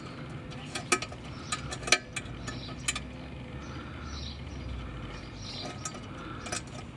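Helicoil insertion tool being turned by hand, winding a steel coil thread insert into a freshly tapped M10 hole in a suspension lower arm: irregular metallic clicks and light scraping, a handful of them sharper than the rest.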